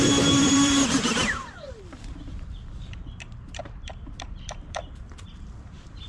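An electric power tool's motor whining at high speed, cutting out briefly at the start and starting again, then switched off about one and a half seconds in and winding down with a falling whine. After it, only faint scattered clicks.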